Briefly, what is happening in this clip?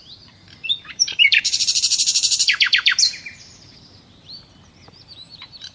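A small songbird singing.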